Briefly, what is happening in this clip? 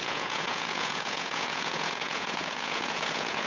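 Ground fountain firework spraying sparks: a loud, steady hiss thick with rapid crackling.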